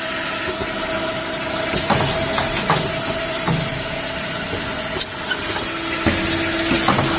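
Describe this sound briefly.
Automatic paper-tube crimping machine with bottom-cap inserting running.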